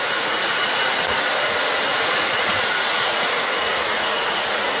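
Handheld hair dryer blowing steadily, a constant airy whoosh, drying fresh paint on a wooden tabletop.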